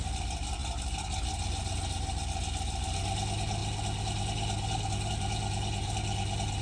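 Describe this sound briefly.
Single-turbo Chevrolet Silverado V8 cold-starting.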